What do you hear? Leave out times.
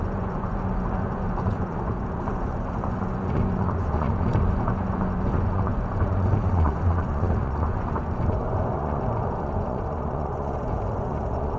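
Supercharged V8 of a Cadillac CTS-V coupe running at highway cruise with steady tyre and road noise, heard from inside the cabin; the engine note swells and eases a few times.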